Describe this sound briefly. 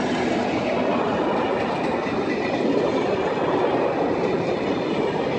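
A diesel locomotive hauling passenger coaches passes close by.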